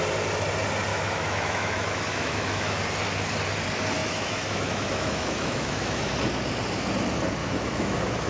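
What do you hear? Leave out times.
Rail-washing work train passing close by: a steady broad hiss of the passing train.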